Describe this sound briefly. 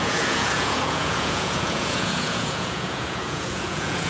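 Electric hair clipper buzzing steadily as it cuts a man's hair, over an even background noise.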